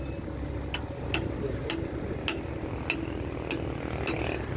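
Hammer striking steel in a steady rhythm, about one blow every 0.6 seconds, each with a short metallic ring, over a diesel excavator engine idling.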